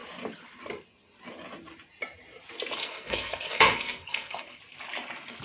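Water poured from a jug into a steel pot of yogurt and gram-flour curry mixture, splashing unevenly, while a steel ladle stirs against the pot. There is one sharp knock about three and a half seconds in.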